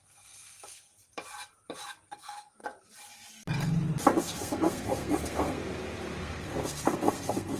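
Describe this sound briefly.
Stone roller of an ammi, a flat Kerala grinding stone, rolled and rubbed back and forth over the slab, grinding a dry roasted mix with repeated gritty scraping strokes.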